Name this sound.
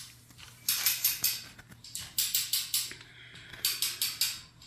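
ratchet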